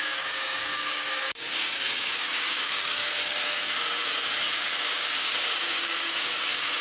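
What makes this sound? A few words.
angle grinder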